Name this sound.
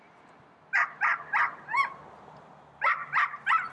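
dog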